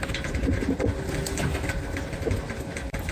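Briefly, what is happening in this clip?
Small plastic bottles being opened by hand: caps twisted off and seals and tabs pulled, giving scattered light clicks, crinkles and taps, with a few bottles set down on a plywood table.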